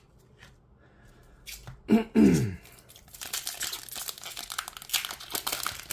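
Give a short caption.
Light card handling.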